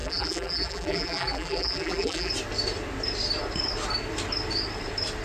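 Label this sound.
cricket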